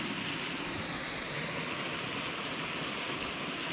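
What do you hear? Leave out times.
Mountain stream water rushing over and between rocks, a steady, even rush of water.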